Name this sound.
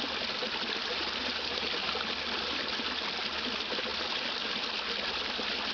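waterfall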